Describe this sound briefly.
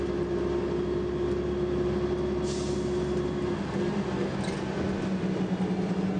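Diesel bus engine driven hard, heard from inside the saloon: a loud, steady drone whose note glides and shifts several times as the bus changes speed.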